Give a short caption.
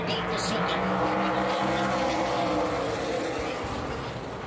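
Super late model race cars' V8 engines running hard around a short oval.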